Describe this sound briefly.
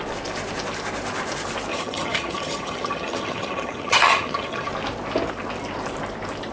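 Cooking in a large stainless steel stockpot of thick cabbage and sauerkraut stew.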